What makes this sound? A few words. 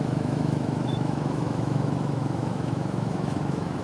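engine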